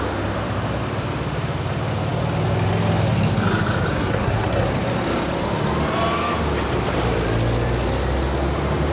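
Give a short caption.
Street traffic: a steady wash of road noise with low engine rumble from passing cars.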